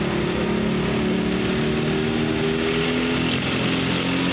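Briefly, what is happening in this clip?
John Deere super stock pulling tractor's turbocharged diesel engine running flat out under load as it drags the weight sled down the track.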